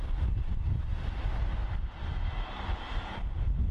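Wind buffeting the microphone with a heavy low rumble, while a Class 158 diesel multiple unit approaches and its engine and rail noise grow over the last couple of seconds.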